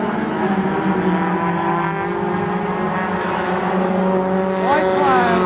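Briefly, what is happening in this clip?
Race car engines running hard on track, several engine notes at once, pitch rising and falling as the cars lift and accelerate.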